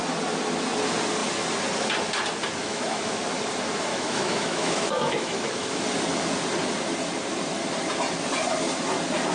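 Kitchen noise: a steady hiss with a few sharp clinks and knocks of pans and utensils, two about two seconds in, one near the middle and one later on.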